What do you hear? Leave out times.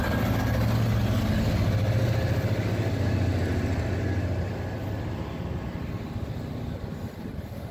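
Class 66 diesel locomotive's two-stroke V12 engine pulling a long freight train away and past under power. Its deep drone builds to a peak as the loco goes by and eases as the wagons roll past, over a whine that rises steadily in pitch as the train gathers speed.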